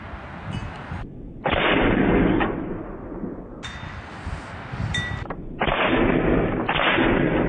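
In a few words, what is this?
wind noise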